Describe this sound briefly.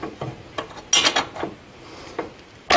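Hand ratchet wrench clicking in short runs as the bolts and stud nut on a new drop spindle are tightened.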